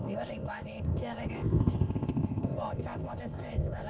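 A small engine running steadily nearby with a fast, even pulse, with voices over it.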